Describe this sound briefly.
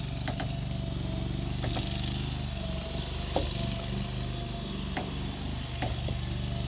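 Small engine of a ride-on shed-moving machine running steadily as it tows a shed, with a faint steady whine above the drone. Several single light clicks or knocks are scattered through it.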